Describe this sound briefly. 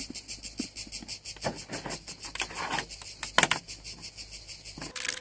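Insects chirping steadily in a fast even rhythm, with scattered sharp clicks and crinkles of a large empty plastic water bottle being handled.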